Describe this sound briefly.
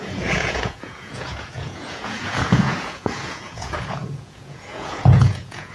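Small containers being shifted and set down on a laminate floor.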